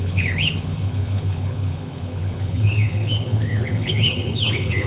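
A small bird chirping outdoors: one short call about half a second in, then a string of quick chirps from about three seconds in. A steady low hum sits underneath.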